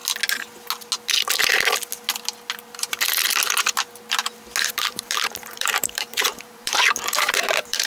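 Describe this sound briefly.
Glass and plastic skincare jars and tubes clattering and clicking against each other and scraping along a drawer bottom as they are lifted out by the handful, in a busy run of knocks with short scraping stretches.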